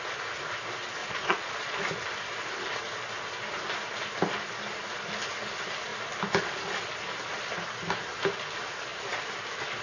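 Steady sizzle of potatoes frying in a pan. Over it, soft squishing of a hand kneading minced chicken with flour in an enamel bowl, with a few faint knocks.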